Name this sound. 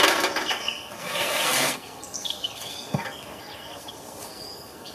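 outdoor ambience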